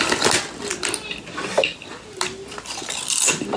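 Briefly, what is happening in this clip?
A person eating.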